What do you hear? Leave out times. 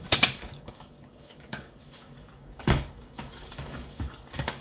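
Hard plastic parts of a Dyson DC50 vacuum cleaner clicking and knocking as they are handled and fitted back together, in irregular sharp clicks with a few louder knocks.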